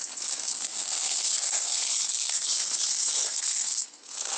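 Crumpled clear plastic sheet crinkling and rustling as hands press and rub it over wet texture paste on a wall, with a brief pause about four seconds in.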